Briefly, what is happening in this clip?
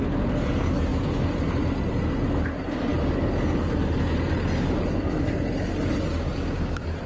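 Truck engine running steadily as the truck drives along a rough dirt track, heard from on top of the cab, with a few short knocks as it bounces.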